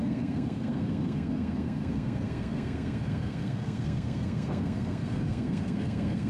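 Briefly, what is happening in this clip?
Freight train cars rolling past: a steady rumble of steel wheels on rail with clickety-clack.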